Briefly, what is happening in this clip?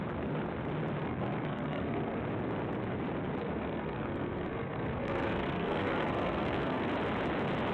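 Onboard sound of a Hobbico Superstar .40 trainer RC plane's engine.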